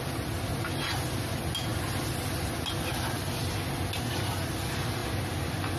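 A spatula stir-frying shrimp with chilies and onions in a metal wok, over a steady sizzle of frying. It clinks sharply against the pan three times.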